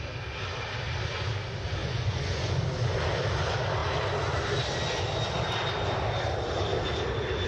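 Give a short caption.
Boeing 767 twin-jet airliner at takeoff thrust.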